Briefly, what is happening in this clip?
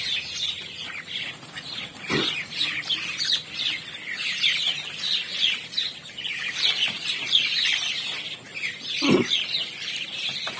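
A large flock of mynas calling all at once, a continuous chatter of many overlapping harsh chirps and squawks.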